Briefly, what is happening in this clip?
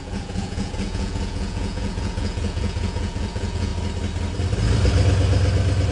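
1985 Ford Mustang GT's 5.0 V8, on its stock exhaust, starting cold after two months of standing.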